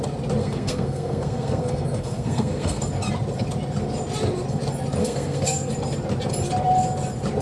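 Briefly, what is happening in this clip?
Loaded narrow-gauge sugarcane wagons rolling slowly across a level crossing, a steady rumble with scattered sharp clicks of wheels on the rail joints, heard from inside a car waiting at the crossing.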